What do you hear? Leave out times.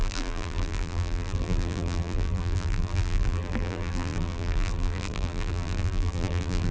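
Strong wind buffeting the microphone, a steady deep rumble, with many small clicks and rattles from a mountain bike riding over rocks.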